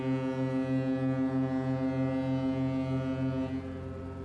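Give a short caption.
Deep ship's horn blast.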